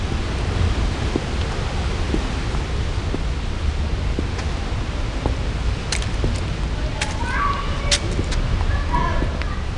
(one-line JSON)
{"title": "Bürknerstr., Neukölln, Berlin - walking, wind high above in tree crowns", "date": "2015-09-05 16:03:00", "description": "Sonopoetic paths Berlin", "latitude": "52.49", "longitude": "13.43", "altitude": "48", "timezone": "Europe/Berlin"}